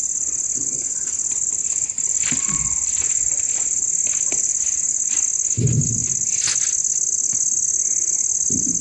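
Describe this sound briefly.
Crickets chirring in a steady, high-pitched, unbroken drone.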